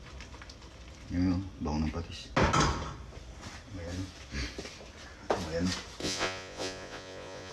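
Indistinct voices talking, with one sharp knock about two and a half seconds in and a few lighter clicks later.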